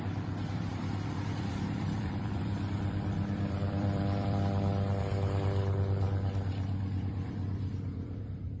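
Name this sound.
aircraft engine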